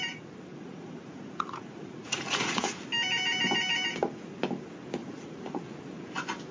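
Telephone ringing three times, each trilling ring about a second long and a few seconds apart, with soft knocks and a brief rustle between rings.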